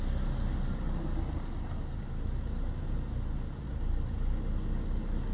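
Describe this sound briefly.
Volvo XC70's engine running steadily at low speed as the car crawls through a muddy, waterlogged track.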